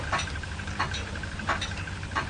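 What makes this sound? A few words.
Stirling engine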